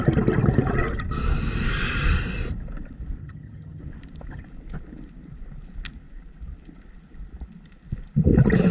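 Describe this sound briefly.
Scuba diver breathing through a regulator underwater.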